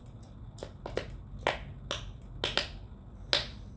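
A series of about seven short, sharp clicks at an uneven pace, starting about a second in, the loudest one near the end.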